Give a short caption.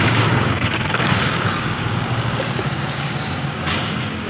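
Street ambience: a motor vehicle's engine running steadily.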